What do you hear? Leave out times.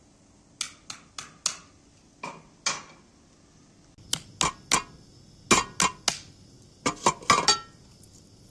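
Walnut shells cracking and snapping as they are pried apart by hand to get at the kernels.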